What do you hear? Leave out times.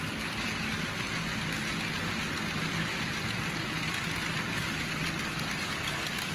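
HO scale freight cars rolling along model track: a steady rattling hiss of small metal wheels on the rails, with a low hum underneath.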